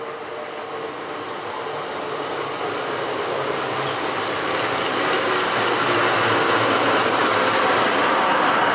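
Class 153 and Class 150 diesel multiple units arriving into a station: a steady rumble of engines and wheels on rail that grows louder throughout as the train approaches, loudest as the carriages draw past near the end. A short run of faint high ticks comes about halfway through.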